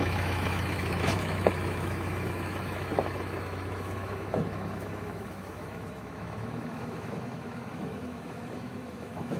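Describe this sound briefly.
JCB 3DX backhoe loader's diesel engine running as the machine drives up and past, its engine note shifting up and down, growing louder as it comes close and easing off as it moves away. A couple of sharp knocks near the loudest point.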